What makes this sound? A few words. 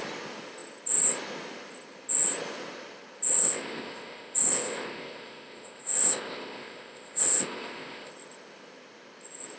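insect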